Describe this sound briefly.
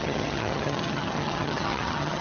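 A helicopter running loud and steady overhead, its drone slowly shifting in pitch as it moves.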